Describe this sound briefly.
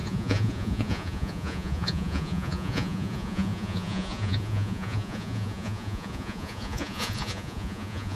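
Chewing a crunchy breaded fried pickle: scattered crisp crunches and mouth sounds over a steady low hum from the car.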